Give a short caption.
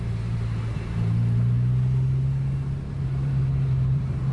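Car engine heard from inside the cabin, running steadily under load.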